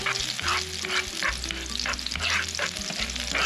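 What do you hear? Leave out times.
Chopped garlic sizzling as it sautés in hot oil in a frying pan, stirred with a spatula that scrapes and taps against the pan over and over.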